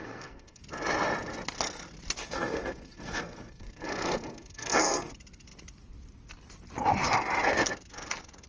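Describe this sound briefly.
Mountain bike ridden along leaf-covered singletrack: tyres crunching through dry leaves while the bike rattles over bumps.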